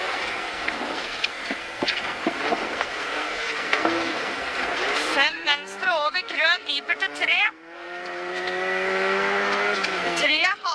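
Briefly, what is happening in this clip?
Rally car engine heard from inside the cabin, pulling up through the revs several times as the car accelerates on a snowy stage, with spells of quickly changing revs as the driver lifts and shifts between the pulls.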